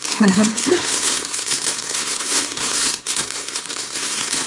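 Plastic mailing bag crinkling as scissors cut along its edge, with a run of small snipping clicks.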